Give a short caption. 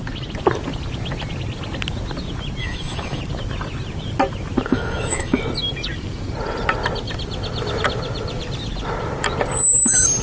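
Steady wind noise on the microphone, with scattered bird chirps and occasional light clicks of a hand nut driver turning the screws on a small wind turbine's generator end cap.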